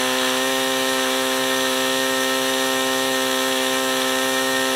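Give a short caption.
Saito FA-90TS four-stroke twin-cylinder glow engine with a 14x6 wood prop running steadily at full throttle, around 7,400 to 7,900 rpm.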